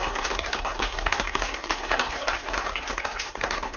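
A room full of people applauding, many hands clapping quickly and irregularly, with a few voices calling out among the claps.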